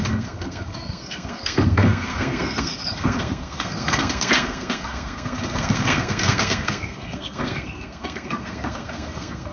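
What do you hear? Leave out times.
Tippler pigeons' wings flapping and clapping as the birds flutter down onto the loft.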